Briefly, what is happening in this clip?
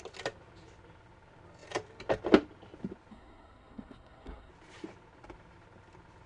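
Hands handling and pressing together the plastic casing of a Nikai Bluetooth speaker during reassembly: scattered clicks and knocks of plastic parts.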